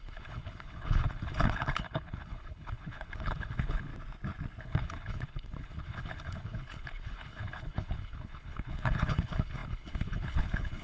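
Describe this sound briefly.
Mountain bike riding over a rough dirt trail: the bike rattles and knocks over bumps, with tyre noise on the ground and wind buffeting the microphone.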